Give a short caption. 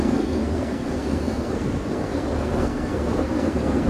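Carriages of a vintage steam train rolling along a mountain track, heard from aboard, with a steady rumble of wheels and running gear.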